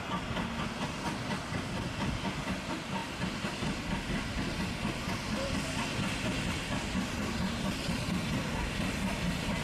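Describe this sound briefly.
GWR large prairie 2-6-2T steam locomotive No. 5199 approaching with its coaches, its exhaust beating in a steady rhythm that grows louder as it nears.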